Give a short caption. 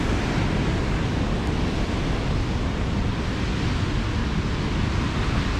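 Whitewater of Avalanche Creek rushing through a narrow rock gorge: a steady, loud rush of water that hardly changes.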